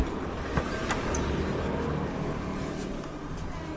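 Steady rumble and hiss of a moving road vehicle, with traffic noise.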